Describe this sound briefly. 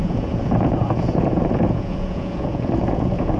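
Bogdan T901.10 trolleybus riding, heard from inside: its electric traction drive whines in thin tones that come and go.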